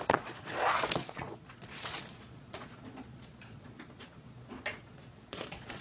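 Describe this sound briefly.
Paper and cardboard handling: rustles and light knocks as a board game's rule book is moved and set aside over the open box of punchboards, with a sharper knock late on.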